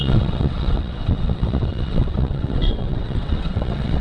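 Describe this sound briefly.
Motorcycle riding slowly through traffic: steady engine, road and wind noise.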